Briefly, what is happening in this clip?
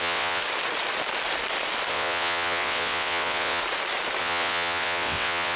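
Heavy rain falling on rainforest foliage: a steady, even patter of drops hitting leaves close by, with more rain on the canopy behind.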